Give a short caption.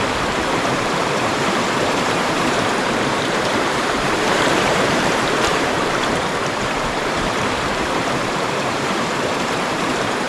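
Small brook trout stream running over a shallow rocky riffle.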